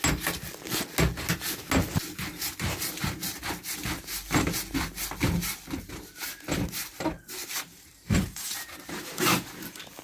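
Gloved hand gripping and twisting a plastic sump-pump discharge pipe at its coupling: irregular rubbing and creaking with scattered knocks, the loudest about nine and a half seconds in.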